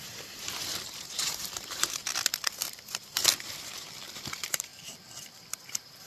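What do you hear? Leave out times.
A knife blade slicing through crisp lettuce stems at the base, with the leaves crunching and crackling as they are gripped and pulled by hand: a string of small crunches and rustles.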